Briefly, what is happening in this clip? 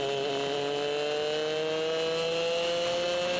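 Racing kart engine recorded on board, revving high on the straights and dropping for the corners.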